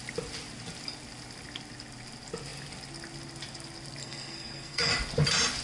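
Pot of water with sourdough dumplings simmering quietly on the stove, with a faint steady hum. About four and a half seconds in, two loud sharp clinks of kitchenware, half a second apart.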